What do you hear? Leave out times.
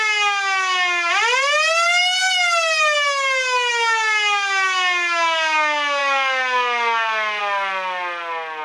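Federal Model A electric siren sounding an attack signal.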